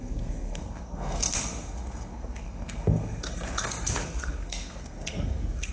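Baby macaques biting and chewing crunchy yellow snack pieces: irregular crisp crunches and clicks, the loudest about one and a half seconds in.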